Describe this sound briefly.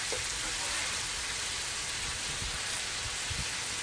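Chicken and stir-fry vegetables with noodles sizzling steadily on a hot Blackstone flat-top griddle. A few faint clicks are heard over the hiss.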